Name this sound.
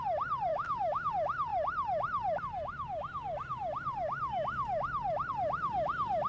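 siren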